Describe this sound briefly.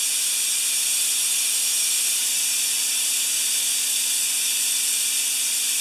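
Compressed air hissing steadily from an open air hose as the tanks are bled down, with the larger air compressor running underneath as a steady hum, kicked on by the falling tank pressure.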